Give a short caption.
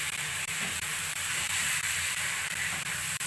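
Yogurt sizzling loudly as it hits hot oil and fried spice masala in a frying pan and is stirred in with a spatula.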